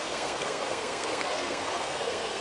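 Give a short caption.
Swollen river in flood: fast, turbulent floodwater rushing steadily past, a high water level with white standing waves.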